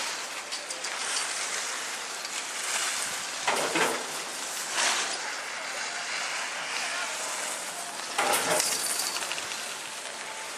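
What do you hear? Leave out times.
Skis scraping and hissing over packed snow on a ski slope, a steady hiss with a few louder swells, mixed with indistinct voices.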